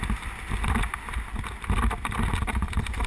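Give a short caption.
Mountain bike descending a rough dirt trail at speed: the bike rattles and knocks irregularly over bumps, with wind rumbling on the microphone.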